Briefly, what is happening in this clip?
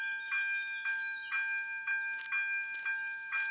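Birds chirping briefly.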